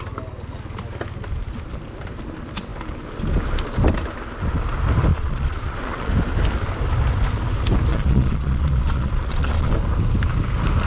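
Wind buffeting the microphone of a camera on a moving mountain bike, with scattered clicks and rattles from the bike over the trail. The rumble grows louder about three and a half seconds in, as the riding picks up.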